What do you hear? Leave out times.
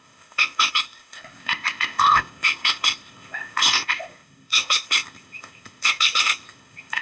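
Common moorhen calling.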